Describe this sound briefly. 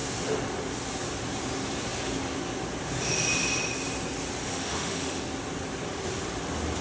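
Hardinge Quest 851 CNC lathe running, a steady mechanical hum and hiss.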